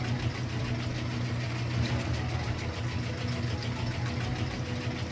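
Electric winch motor and gear drive running steadily: a low hum with fast, fine, even ticking.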